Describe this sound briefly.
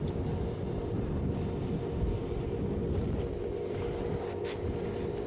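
Detachable chairlift terminal machinery running: a steady mechanical hum over a low rumble.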